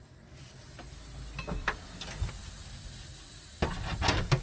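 Small metal clicks and rattles from a stainless rivet and washer being fitted into a heater mounting bracket and the rivet gun being set on them, with a quicker run of sharp clicks near the end.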